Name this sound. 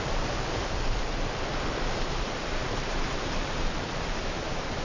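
waterfall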